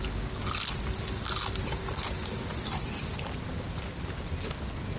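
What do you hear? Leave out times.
Eating sounds at a moo kratha pan: chewing and scattered clicks and taps of chopsticks against the metal pan.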